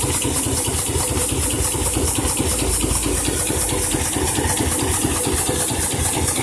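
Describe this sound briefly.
Miniature live-steam locomotive running under steam.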